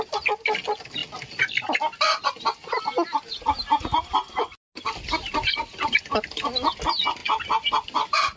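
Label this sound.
chicken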